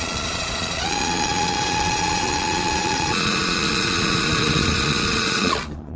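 Cordless impact driver spinning a drill-driven oil pump that is pumping gear oil, a steady motor whine that shifts pitch about half a second in and again midway. The whine cuts off suddenly about five and a half seconds in, as the driver's battery runs flat before the fill is finished.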